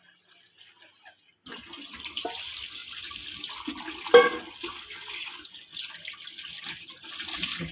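A stream of cold water running through boiled vermicelli in a stainless-steel mesh strainer, starting about one and a half seconds in as a steady hiss, to rinse the strands so they don't stick together. One sharp knock about halfway through.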